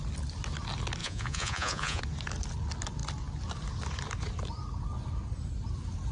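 Steady low rumble with a flurry of small crackles and clicks through the first three seconds or so, densest about two seconds in.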